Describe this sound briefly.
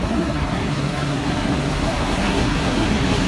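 City route bus's diesel engine idling steadily at a standstill.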